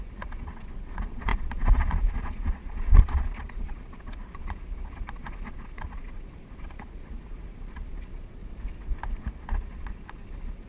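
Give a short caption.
Mountain bike riding over rocky dirt singletrack: tyres rolling over dirt and stones under a low rumble, with the bike rattling and irregular clunks over bumps.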